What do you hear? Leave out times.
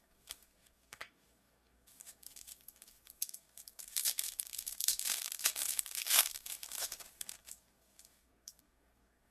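Trading card box and pack wrapping being torn open and crumpled, in two bouts.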